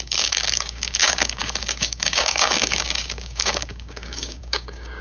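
Foil wrapper of a hockey card pack being torn open and crinkled by hand: a rapid run of crackles for about four seconds, then fainter, with a few soft clicks near the end.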